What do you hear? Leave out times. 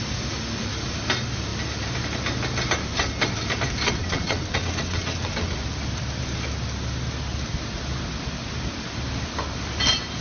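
Corn kernels pouring from a semi trailer's hopper gate onto a grain dump pit grate: a steady hiss over a low steady hum.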